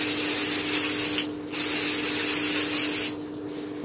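Aerosol can of Lacura hairspray spraying in two long hisses, with a short break about one and a half seconds in.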